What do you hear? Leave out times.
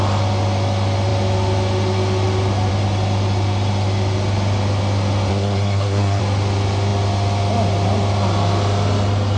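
Five-axis CNC bridge saw running, with a steady low motor hum and even machine tones, as its water-cooled saw blade works a stone slab.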